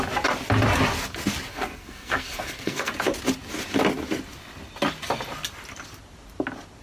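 A plastic petrol can being handled: scattered clicks and knocks as the cap is worked open and the can is shifted, with one louder thump about half a second in. Near the end, petrol starts pouring from the can into a plastic tray.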